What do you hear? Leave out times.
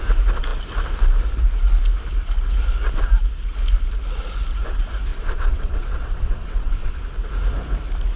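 Wind buffeting the action camera's microphone over water washing and splashing around a stand-up paddleboard riding through waves.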